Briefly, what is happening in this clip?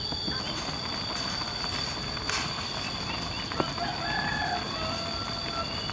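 Steady high drone of forest insects.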